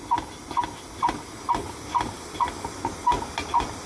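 Hand pump of a lit Alps 802 kerosene stove being worked, about two strokes a second, each stroke a short squeaky puff with a click. This pressurises the fuel tank to raise the flame.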